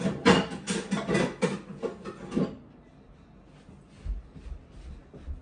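Dishes clattering as a plate is fetched: a quick run of knocks and clinks lasting about two and a half seconds, then a few faint knocks.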